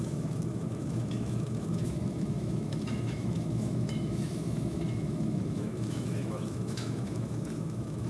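Hanwoo beef sizzling as it cooks on a grill, a steady frying hiss with a few scattered clicks.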